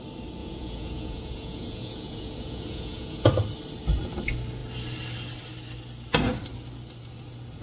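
Chickpea-flour pancake batter sizzling in a hot nonstick frying pan, a steady hiss, with four sharp clacks of the cookware partway through.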